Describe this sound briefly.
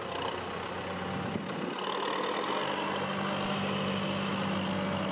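Diesel engine of a working vehicle running steadily, its note shifting in pitch a couple of times.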